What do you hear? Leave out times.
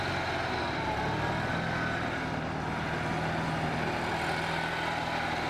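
Bobcat 440B skid-steer loader's engine running steadily as the machine drives and turns, its pitch rising and dipping slightly with throttle and load.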